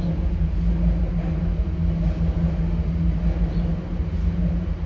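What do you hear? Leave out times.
A motor vehicle's engine running close by.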